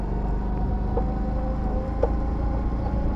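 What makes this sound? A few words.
motorcycle engine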